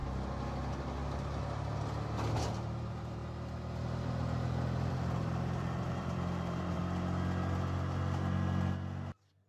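An engine idling steadily, a low even hum under a wash of noise, with a brief rustle about two and a half seconds in; it stops abruptly about nine seconds in.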